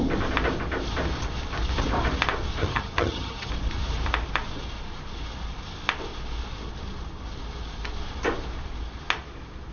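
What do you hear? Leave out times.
Rain falling steadily with water dripping and splashing off a roof edge: a constant hiss with scattered sharp drop hits.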